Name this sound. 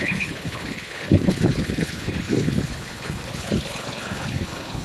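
outdoor ambience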